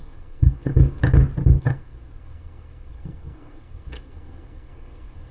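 A clear acrylic stamp block pressed down onto cardstock on a stamping mat: four quick dull thumps just under half a second in, with a couple of light clicks later.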